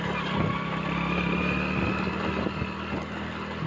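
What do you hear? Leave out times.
Small motorcycle engine running under way, heard from the rider's seat.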